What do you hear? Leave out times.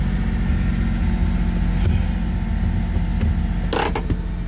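Small gasoline engine of a Japanese kei dump mini truck running steadily.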